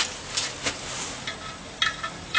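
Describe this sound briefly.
A handful of light metallic clicks and clinks as main bearing shells are handled and seated in the Reliant 850 engine's crankcase saddles.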